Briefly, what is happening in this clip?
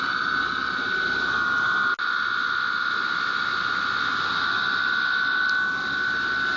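Large three-phase slip-ring induction motor for a ball mill, running with nothing on its shaft: a loud, steady whine with a strong high tone over a hum.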